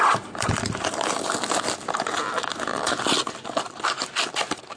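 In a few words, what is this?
foil wrapper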